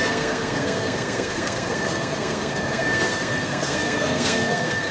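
Steady hum and hiss of café counter machinery, with a constant high whine and a couple of faint clicks.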